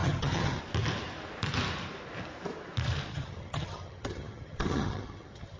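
A basketball bouncing on a hardwood gym floor during shooting practice: about half a dozen sharp thuds at uneven intervals, each echoing in the large hall.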